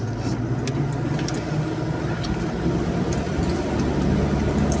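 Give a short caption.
Car engine and road noise heard from inside the cabin while driving, a steady low drone whose pitch steps up and down several times as the car's speed changes.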